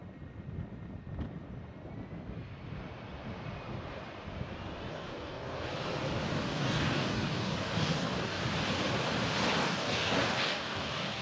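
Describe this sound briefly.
Airliner's jet engines passing close on landing.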